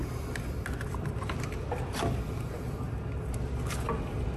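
Plastic wiring-harness connectors being handled and pushed together on a motorcycle's engine computer and fuel-tuning module: a handful of light, scattered clicks and taps, the loudest a little past two seconds in, over a low steady hum.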